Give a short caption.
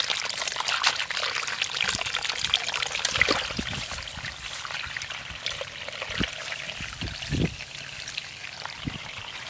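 Muddy water running and trickling through a shallow channel cut in wet soil, with a hoe scraping and chopping into the mud.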